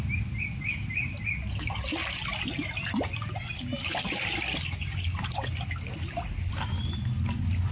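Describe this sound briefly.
Catfish splashing and swirling at the surface of a shallow muddy pond as they strike at food from a hand. Several sharp splashes come through it.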